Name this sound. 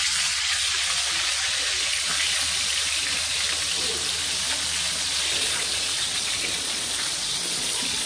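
frying fish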